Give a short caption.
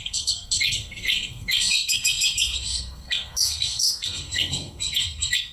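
Long-tailed shrike chattering.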